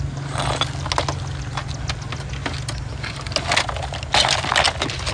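A fire-burnt flat-panel computer monitor handled in ash and charred debris: scattered sharp clicks, knocks and scrapes of its frame and panel, coming thicker from about three and a half seconds in, over a steady low hum.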